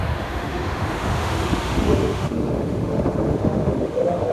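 Steady road and engine noise of a moving car, heard from inside the car, with a high hiss that drops away about halfway through.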